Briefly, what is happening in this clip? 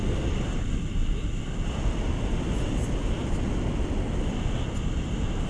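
Wind rushing over an action camera's microphone in paragliding flight: a loud, steady rumble.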